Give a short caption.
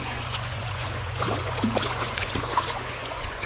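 Spinning reel being cranked against a hooked fish: a steady low whir with scattered light clicks, over gently moving river water.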